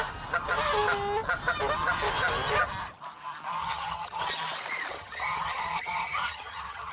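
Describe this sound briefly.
A flock of flamingos honking, many short calls overlapping.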